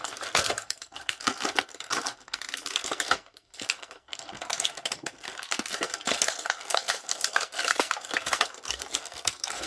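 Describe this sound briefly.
Plastic action-figure packaging being handled and opened.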